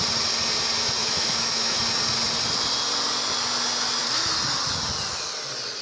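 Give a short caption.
Electric drill running steadily at speed, spinning a screw and nylon-insert lock nut while a flat file is held against the nut to grind it into a cone: a constant motor whine with the file scraping on the metal.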